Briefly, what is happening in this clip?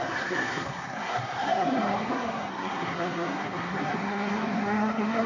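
Electric RC racing powerboat running at speed across the water.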